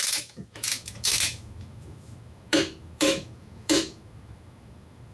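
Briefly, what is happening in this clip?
Ratchet wrench turning a plug on the Audi A4 B7's manual transmission, about a dozen short clicking strokes in uneven groups.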